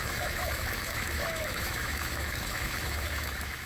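Water splashing and trickling steadily in a garden birdbath, with a low rumble underneath.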